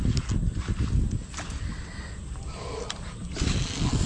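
Wind buffeting an action-camera microphone: an uneven low rumble that eases off in the middle and builds again near the end, with one sharp click about three seconds in.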